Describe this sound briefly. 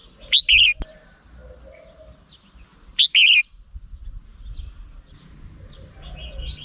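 Red-whiskered bulbul calling.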